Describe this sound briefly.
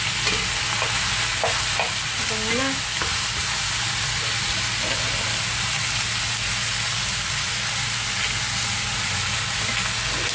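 Lamb shanks and sliced shallots sizzling steadily as they brown in an enamelled cast-iron braiser, with a few light knocks of a wooden spatula turning the meat.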